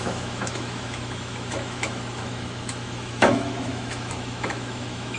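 Multimeter probes clicking faintly against the cold control's terminals, one click sharper than the rest a bit past halfway. Near the end the meter's continuity beeper starts a steady high tone, the sign that the thermostat's switch is closed and reads zero ohms. A low steady hum runs underneath.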